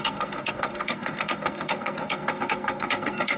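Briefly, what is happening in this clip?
Wooden hopping kangaroo toy hopping down a sloped wooden track.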